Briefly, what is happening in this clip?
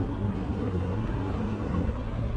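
BMW R1200GS boxer-twin engine running steadily under way on a sandy and gravel track, with tyre and wind noise.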